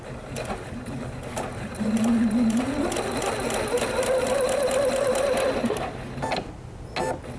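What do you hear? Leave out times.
Electric sewing machine stitching a seam.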